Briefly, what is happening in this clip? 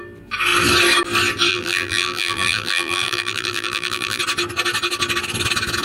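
Hand file rasping across the steel edge of a cleaver blade held in a vise.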